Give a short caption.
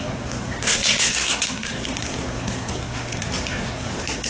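Steady low hum in a quiet room.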